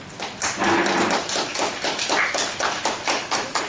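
Brief applause from a small seated audience, separate hand claps audible, several a second, stopping just before the end.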